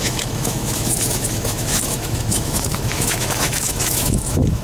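Handling noise on a body-worn camera: irregular clicks and rustles, ending in two low thumps about four and a half seconds in, over a steady low hum.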